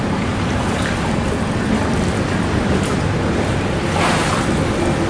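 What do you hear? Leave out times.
Water washing and splashing with wind buffeting the microphone, in a steady low rush.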